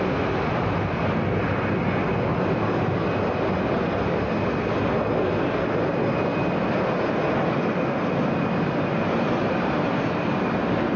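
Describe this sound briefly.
Boeing 747's jet engines at takeoff power: a steady, dense noise with a faint thin high whine above it.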